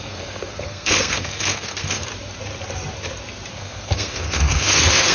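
Thin plastic bag crinkling and rustling as sliced meat rolls are handled: a short rustle about half a second in and a longer, louder one near the end. A low steady hum runs underneath.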